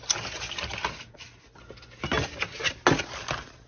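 Rustling and handling of a cardboard box and paper recipe cutouts, with a few sharp knocks about two and three seconds in.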